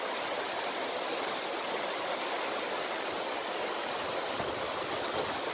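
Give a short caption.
A small waterfall rushing and splashing down between rocks into a pool, a steady, even sound of falling water.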